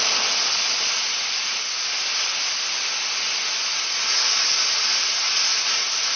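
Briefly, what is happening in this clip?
Arccaptain CUT50 plasma cutter torch cutting through a steel bar: a steady, loud hiss of the air-driven plasma arc.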